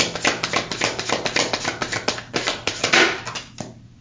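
A deck of tarot cards being shuffled by hand: a quick run of papery card clicks, with a sharper snap about three seconds in, after which only a few scattered taps follow.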